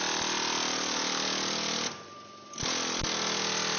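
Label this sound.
air hammer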